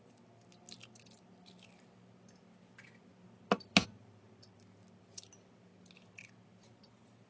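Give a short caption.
Eggs being cracked open by tapping the shells.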